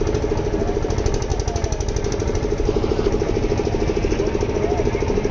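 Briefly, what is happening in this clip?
An engine running steadily with a fast, even throb.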